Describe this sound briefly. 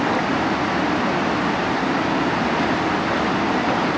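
Steady rushing of river water pouring over a weir.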